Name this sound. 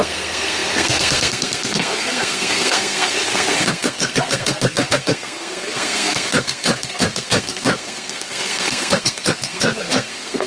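hammer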